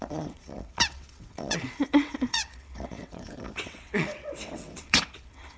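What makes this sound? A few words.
squeaky toy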